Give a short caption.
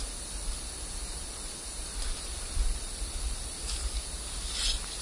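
Steady hiss from a small action camera's microphone with a low rumble on the mic, and a few brief rustles and snaps of someone walking through forest brush.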